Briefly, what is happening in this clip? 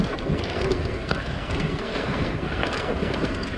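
Mountain bike rolling along a dirt trail: a steady rumble of wind on the microphone and tyres on dirt, with many small clicks and rattles from the bike over the bumps.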